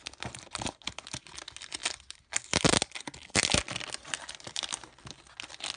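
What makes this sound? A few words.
plastic wrapper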